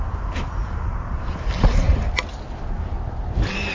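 Two sharp clicks from the rod and reel as the jerkbait is worked. Then, near the end, a cast on an Okuma Citrix baitcasting reel: the spool whirs as line pays off, falling in pitch as it slows.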